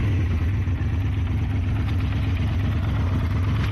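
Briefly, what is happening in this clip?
Yamaha TDM 900's parallel-twin engine starting through a GPR Furore Nero aftermarket exhaust and settling into a steady idle.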